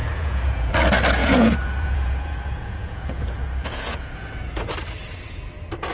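Plastic snow shovel scraping along a concrete sidewalk in several pushes, the longest and loudest about half a second in. Under it a garbage truck's low engine hum fades out about two and a half seconds in as the truck drives off.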